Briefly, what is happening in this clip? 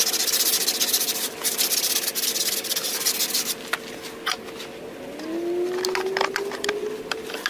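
Sandpaper on a hand sanding block rubbed quickly back and forth along the side of a wooden chopping-block round, in fast, even, scratchy strokes.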